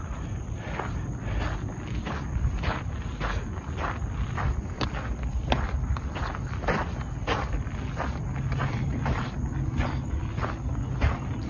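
Footsteps crunching on a gravel path at a steady walking pace, about two steps a second. A steady high chirring of crickets runs underneath.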